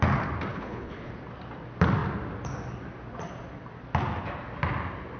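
Basketball bouncing on a court floor: four loud bounces at uneven spacing, each with a short echo, and a few brief high squeaks in between.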